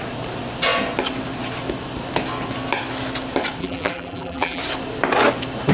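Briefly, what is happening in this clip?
Fish cake paste frying in the hot oil trough of an automatic fish cake machine, sizzling steadily. Frequent sharp metallic clicks and knocks sound over the sizzle, and a steady low hum runs through most of it.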